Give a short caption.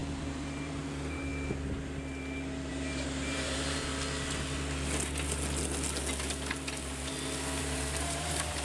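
Avant 640 compact loader's diesel engine running steadily while it works, its pitch shifting up and down a little as it manoeuvres.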